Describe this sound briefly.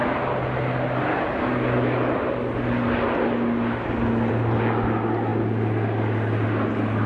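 Airbus A380 airliner's four jet engines running loud and steady.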